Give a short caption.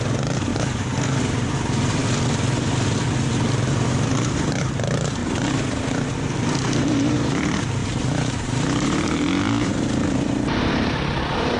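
A 250 cc dirt bike engine running under way, its pitch rising and falling with the throttle.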